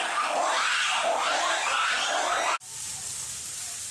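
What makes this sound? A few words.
crowd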